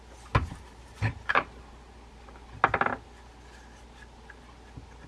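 Small clicks and knocks of a fishing reel's parts as the reel is handled and its side case is worked off, with a short rattle about two and a half seconds in.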